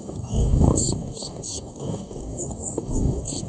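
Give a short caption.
A flock of red-browed finches calling with many short, high, thin chirps, overlapping all the while.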